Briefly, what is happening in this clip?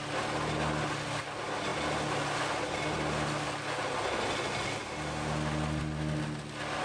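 Chopped corn silage blown up a silo fill pipe and rushing out of the deflector hood into the silo, a steady hiss of material.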